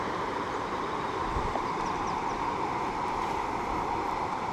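Shallow river running over a stony bed and riffles: a steady rushing hiss with no changes.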